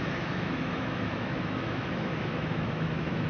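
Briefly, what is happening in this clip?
Steady low hum of an idling vehicle engine.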